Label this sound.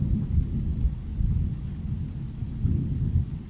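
thunder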